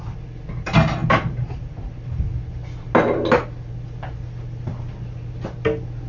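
Cookware clattering: two sharp double clinks about two seconds apart, then a fainter click near the end, over a steady low hum.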